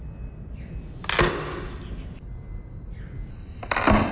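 Spring-powered dcobra M416 airsoft rifle fired twice, about two and a half seconds apart; each shot is a sharp, sudden crack with a short ringing tail, and the second is preceded by a small click.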